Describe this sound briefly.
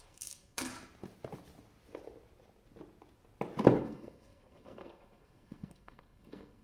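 Box and packaging of an action figure being handled and opened: scattered taps, clicks and brief rustles of cardboard and plastic, with quiet pauses in between.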